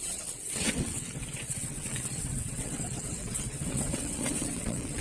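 A motor running steadily with a low rumble, and a single knock about a second in.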